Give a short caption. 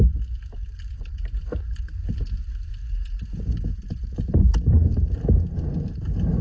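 Water heard through a submerged camera.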